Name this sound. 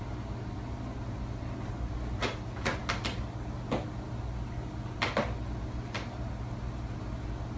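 knocks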